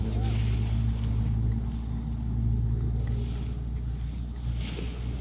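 A distant engine droning steadily at an even pitch, fading out about three seconds in, over a low, steady wind rumble on the microphone.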